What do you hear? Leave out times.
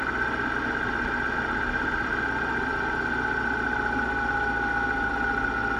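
Yamaha Royal Star V4 cruiser motorcycle running steadily at road speed, heard from on the bike.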